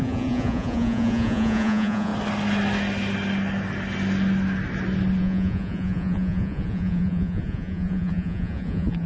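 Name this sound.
speedboat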